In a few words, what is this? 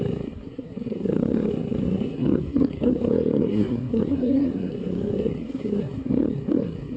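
motorcycle engine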